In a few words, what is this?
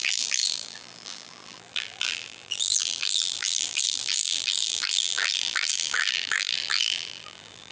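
baby monkey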